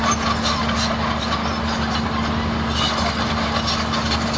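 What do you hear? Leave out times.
Heavy diesel earthmoving machine engine running steadily, with frequent short clanks and rattles over it.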